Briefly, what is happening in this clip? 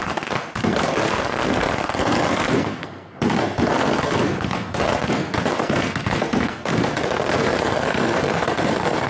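A long barrage of fireworks.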